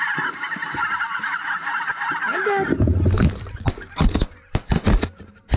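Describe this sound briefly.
A large flock of geese honking, a dense continuous chorus of many overlapping calls.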